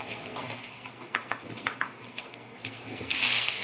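Small clicks and taps of a brass shotgun shell and gun cotton being handled and packed on a tabletop. About three seconds in, a louder steady rustling hiss begins.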